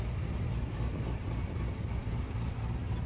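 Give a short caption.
2016 Corvette Z06's supercharged 6.2-litre V8 idling steadily with a low, even rumble.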